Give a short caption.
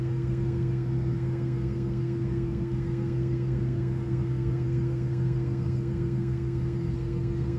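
Steady cabin drone inside a Boeing 787-10 taxiing with its engines at idle: a constant low hum and a steady higher tone over an even rushing background, unchanging throughout.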